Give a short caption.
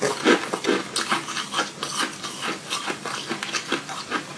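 Crunchy coloured shaved ice being bitten and chewed: a continuous run of small crunches, with a few louder, sharper bites.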